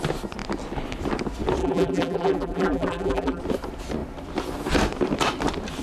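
Plastic and metal clicks, knocks and rustling as a Cybex Aton infant car seat is lowered and fitted onto the lower car-seat adapters of an UPPAbaby Vista stroller, with a louder knock about four and a half seconds in.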